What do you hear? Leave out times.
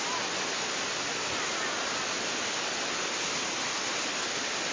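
Waterfall rushing: a steady, even roar of falling water that does not change.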